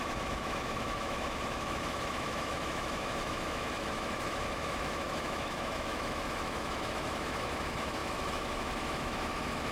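A steady engine drone with a constant high-pitched whine over it, holding one level throughout.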